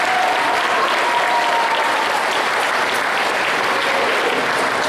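An audience clapping steadily, a dense, even patter, with a few voices calling out over it in the first moments.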